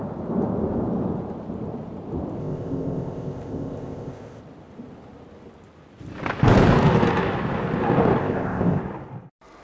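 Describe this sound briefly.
Thunderstorm.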